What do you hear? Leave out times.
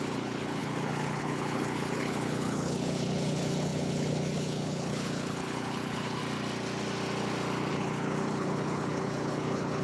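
Ariens Snow-Tek 24 snowblower's LCT single-cylinder four-stroke engine running at a steady speed on half choke with no surging, its carburettor main jet freshly cleared with a micro drill bit to cure a surge; it sounds better.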